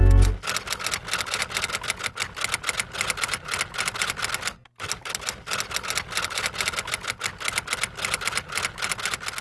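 A short, deep boom, the loudest sound, then rapid typewriter keys clacking keystroke by keystroke, with a brief pause about four and a half seconds in, stopping about a second before the end.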